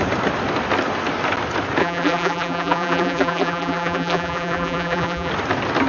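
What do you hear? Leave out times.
Steady rain on a window pane.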